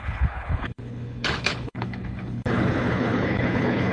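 A metal scoop digs and scrapes into snow, with uneven crunching thuds. After a couple of short unrelated snippets, a pot of water is boiling on an electric stove, giving a steady even hiss for the last second and a half.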